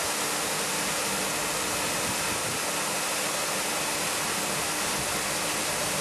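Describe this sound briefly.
Trailer-mounted shopping-basket washing machine running: a steady machine noise with a rushing, water-like hiss.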